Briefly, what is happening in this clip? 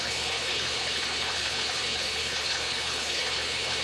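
Table saw running steadily while wooden door panels, stood on edge against the fence, are fed through to cut the first side of a rabbet around each panel. The blade's cutting whine rises over the motor hum during the passes.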